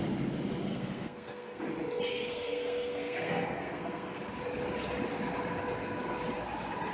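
Belt conveyor and concrete plant machinery running steadily, with a steady whine and a few brief clanks.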